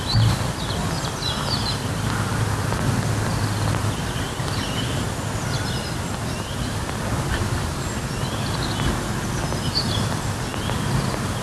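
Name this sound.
birds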